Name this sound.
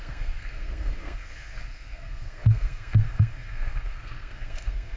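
skis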